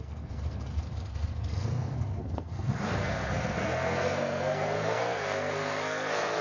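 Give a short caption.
Drag race car at the starting line with its engine running low and steady.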